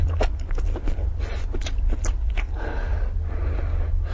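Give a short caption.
Close-miked chewing and wet mouth sounds from eating rice, with sharp clicks of chopsticks against a glass dish, over a steady low hum.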